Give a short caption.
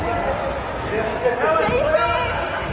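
Basketball being dribbled on a hardwood court, its bounces echoing in a large sports hall.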